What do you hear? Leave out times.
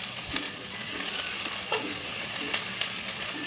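Chopped onion, green chillies and garlic sizzling in hot oil in a stainless steel pot as they are stirred, the spatula scraping and clicking against the pan.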